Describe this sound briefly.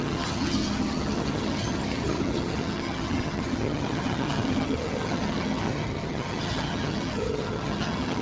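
Freight train cars loaded with double-stacked containers rolling past at close range: a steady rumble of steel wheels on the rails, with sharp clicks scattered through it as the wheels pass over the track joints.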